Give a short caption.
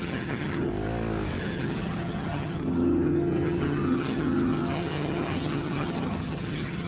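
Dirt bike engine heard from on board the bike during a motocross practice lap, revving up and down again and again as the throttle is opened and shut through ruts, jumps and corners.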